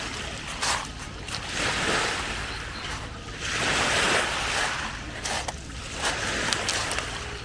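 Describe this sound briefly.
Small waves washing up over a pebble shore, swelling and fading.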